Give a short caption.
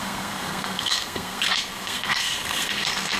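Irregular small clicks and taps, a few of them sharp, as a key-like decoder tool is handled against the face of a MIWA 3800 lock cylinder held in a vise. A faint steady hum runs underneath.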